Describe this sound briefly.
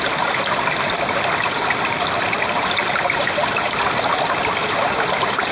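Shallow river water flowing, a steady rushing and trickling with fine crackling throughout.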